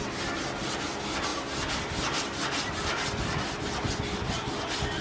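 Sandpaper on a long hand sanding block scrubbing back and forth over a primed fiberglass fender in quick, even strokes: block sanding through the guide coat to level the panel before paint.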